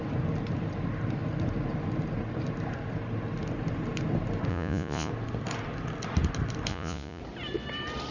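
Split firewood burning in the firebox of a brick wood-fired stove: a steady low roar of the flames with sharp crackles and pops. Near the end a cat meows.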